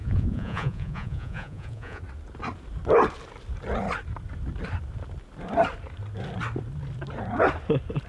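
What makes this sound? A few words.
dog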